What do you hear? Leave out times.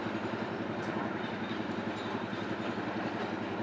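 A vehicle running steadily, with a fast, even mechanical pulsing.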